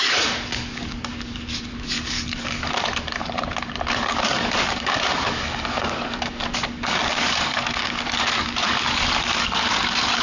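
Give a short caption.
Masking paper crinkling and rustling as it is handled and pressed onto tape.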